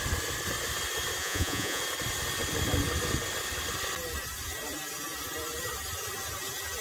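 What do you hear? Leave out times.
Cordless drill with a paddle running steadily, stirring a liquid hydrolock concrete sealer in a plastic jug, with wind gusting on the microphone.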